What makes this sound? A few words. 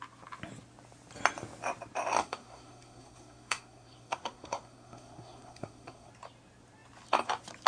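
wrench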